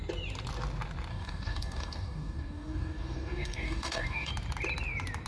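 Small birds chirping over a low steady rumble, with scattered clicks and taps and one sharp knock about four seconds in, as a toy model car is pulled on a string across a wooden tabletop.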